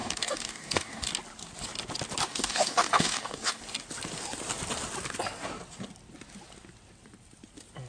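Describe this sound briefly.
Farm animals eating corn and nosing about right at the microphone: a dense, irregular run of crunches, clicks and knocks, with a few short animal calls.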